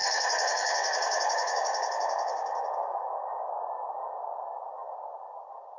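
Insects chirping in a cricket-like trill over a softer, lower hiss, all fading out. The high trill is gone about three seconds in, and the rest dies away near the end.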